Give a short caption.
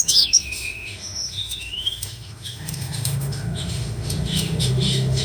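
Male Van Hasselt's sunbird (kolibri wulung) singing.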